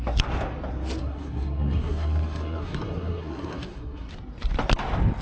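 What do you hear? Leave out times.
Curtainsider trailer's metal strap buckles being worked open by gloved hands: several sharp metallic clacks.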